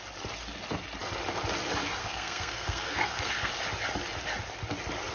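Chicken pieces in masala and oil sizzling in a nonstick kadai while a metal spatula stirs them, with frequent short scrapes and taps against the pan. The dish is being cooked down on high flame until dry.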